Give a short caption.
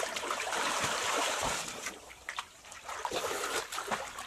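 Water splashing and sloshing in a small concrete-walled pool as people splash it with their hands, wade in and swim, in long stretches of splashing broken by a couple of brief lulls.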